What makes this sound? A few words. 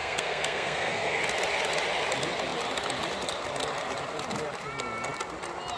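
model train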